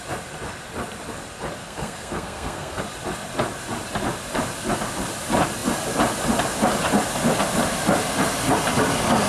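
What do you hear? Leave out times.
Southern Railway S15 4-6-0 steam locomotive No. 825 running past at close range, its exhaust beating steadily over loud hissing steam.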